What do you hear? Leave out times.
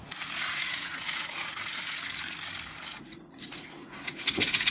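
Sanding dried drywall joint compound.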